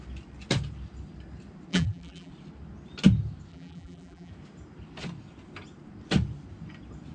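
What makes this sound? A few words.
knocking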